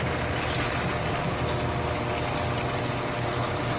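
Water poured from a glass measuring cup into a hot wok of frying tofu and soy-sauce glaze, a steady trickle over the sizzle of the pan.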